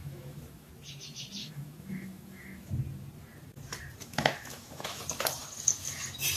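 Wedges of hydrophobic chalk squeezed and crumbled by hand in a bowl of water: crisp crunching and crackling as the chalk breaks into dry powder, mostly in the second half with a few sharp cracks.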